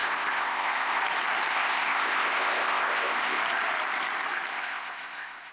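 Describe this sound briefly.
Large audience applauding.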